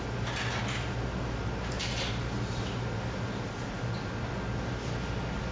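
Room tone: a steady low hum, with two brief noises, one about half a second in and one about two seconds in.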